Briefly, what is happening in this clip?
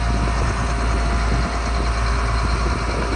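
Case IH 7220 Magnum tractor's six-cylinder diesel engine running, heard from inside the cab.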